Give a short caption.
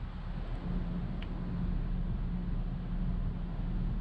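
Steady low drone of the Sakurajima car ferry's engines, heard from the open deck while the ship is under way, with a constant hum and a wash of wind on the microphone.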